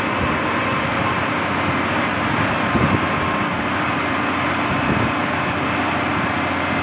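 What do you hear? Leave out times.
Diesel engines of heavy road-construction machinery running steadily.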